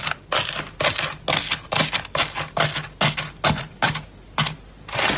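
Iceberg slime's dried crust crunching and crackling as fingers press and break it: a quick run of short, crisp crunches, about three a second, then a longer crackle near the end.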